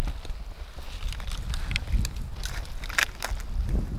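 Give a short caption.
Footsteps through dry grass and brush.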